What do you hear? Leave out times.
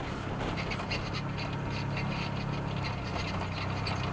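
Off-road side-by-side's engine running under load along a rough dirt trail, its pitch rising and falling with the throttle, with frequent rattles and knocks from the vehicle jolting over bumps.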